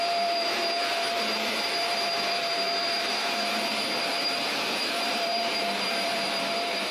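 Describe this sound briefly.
Upright vacuum cleaner running steadily with a constant whine.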